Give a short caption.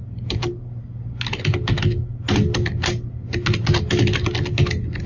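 Typing on a computer keyboard: quick runs of keystrokes with short pauses between them, as commands are typed into a command prompt.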